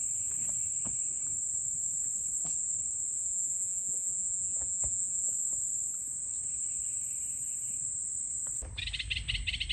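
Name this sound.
insects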